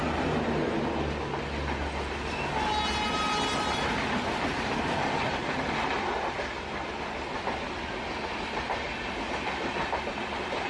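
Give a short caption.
A WAP7 electric locomotive and its AC double-decker express coaches passing at speed.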